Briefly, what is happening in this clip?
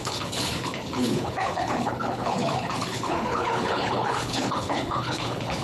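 Caged chickens clucking on and off.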